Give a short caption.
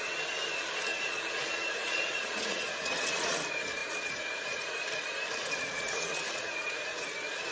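Hand-held electric beater running steadily in a stainless steel bowl, creaming butter and sugar, with a high motor whine that wavers slightly in pitch.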